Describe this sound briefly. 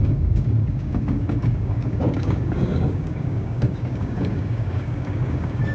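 Running sound heard from a carriage of a 15-inch-gauge miniature railway: a steady low rumble of wheels on the track with irregular clicks and knocks over the rail joints.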